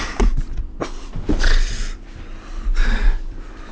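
A person making a series of short, breathy huffs and snorts, about five in a row.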